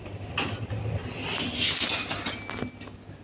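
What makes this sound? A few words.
hand tool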